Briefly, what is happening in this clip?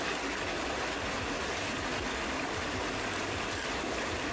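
Shallow rocky stream running over stones.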